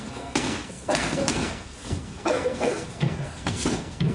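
Boxing gloves punching focus mitts: about seven sharp smacks in quick, uneven combinations.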